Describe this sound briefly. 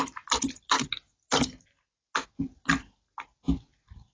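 Clear glitter slime squeezed and kneaded by hand in a glass bowl, making a run of short, irregular squelches and pops.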